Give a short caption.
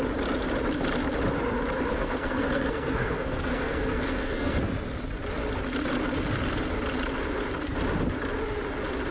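Mountain bike descending a dirt trail at speed: a steady rush of wind on the microphone mixed with tyre noise and the bike's rattle over the ground.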